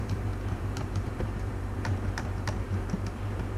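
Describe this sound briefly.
Typing on a computer keyboard.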